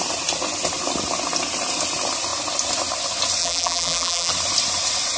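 Tapioca slices frying in hot coconut oil as more are dropped in: a steady faint sizzle with scattered small pops and crackles.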